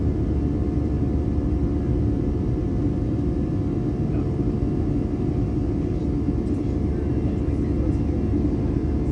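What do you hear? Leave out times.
Steady cabin noise of a jet airliner heard from a seat over the wing: an even low rumble of engine and air noise with several steady droning tones, unchanging in level.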